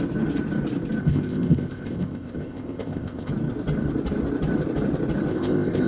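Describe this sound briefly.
1927 Fowler traction engine running under steam as it reverses.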